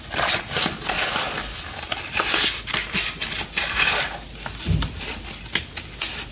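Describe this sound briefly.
Scissors cutting through paper in short, irregular snips, with the sheet rustling as it is handled and turned.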